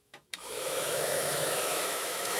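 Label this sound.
heat gun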